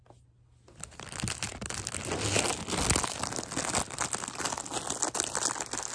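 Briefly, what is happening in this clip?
Crinkling and crumpling of wrapping being handled.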